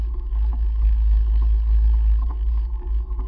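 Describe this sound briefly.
Wind buffeting and road vibration rumbling on a bicycle-mounted camera's microphone while riding, with scattered small rattling clicks.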